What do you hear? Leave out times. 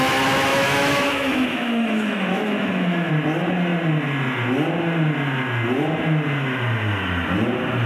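Turbocharged Honda Civic EF hatchback engine on a chassis dyno.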